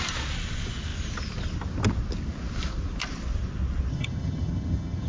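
A cast with a baitcasting reel: line whizzing off as the spool spins, its whine falling in pitch over a second or so. A few sharp clicks of the reel and rod follow, the loudest about three seconds in, over a steady low rumble.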